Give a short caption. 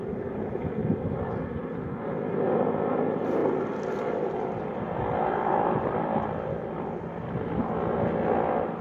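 Firefighting helicopter flying over a forest fire.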